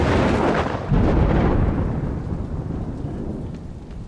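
A thunderclap breaks suddenly, and a deep rumble swells again about a second in before slowly dying away.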